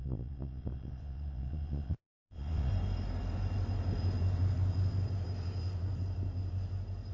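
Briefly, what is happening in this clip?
WDP4D diesel locomotive and its passenger coaches passing close by, the engine running with a loud, steady low hum over the rumble of wheels and coaches.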